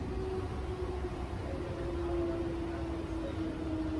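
Cabin noise of a Transperth electric suburban train on the move: a steady rumble from wheels and track, with a motor whine that slowly drops in pitch.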